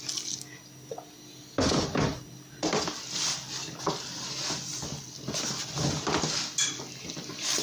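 Hands kneading a stiff flour-and-water dough in a plastic bowl: irregular squelches and dull thumps, starting about two seconds in, as the freshly added water is worked into the dough.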